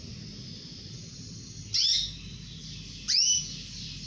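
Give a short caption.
Female canary calling to a male.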